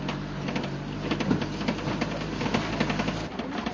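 Kia Bongo light truck's engine running with a low drone and a fast, rhythmic mechanical clatter as it drives; the drone drops away near the end.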